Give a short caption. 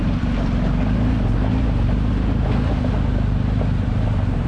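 BMW GS adventure motorcycle's boxer-twin engine running steadily under way, a continuous low rumble with no breaks.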